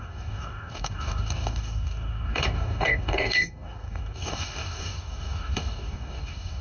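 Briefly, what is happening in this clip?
Scattered sharp clinks and knocks, one after another with short gaps.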